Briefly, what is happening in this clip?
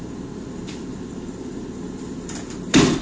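Train running along the track, heard from the cab as a steady low rumble of wheels and running gear.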